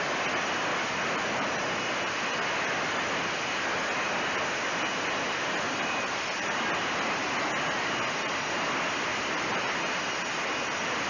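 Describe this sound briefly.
F-35B jet engine running with a steady, unbroken roar, a faint turbine whine riding on it.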